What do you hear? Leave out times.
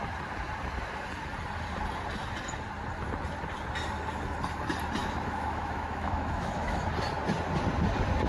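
Steady road rumble of a moving car heard from inside it, with a train's rumble mixed in.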